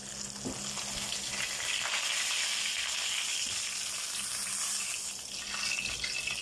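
Whole tilapia frying in hot cooking oil in a pan, sizzling steadily as the fish is turned and lifted with a spatula and slotted spoon. The sizzling grows louder about one and a half seconds in and eases off near the end.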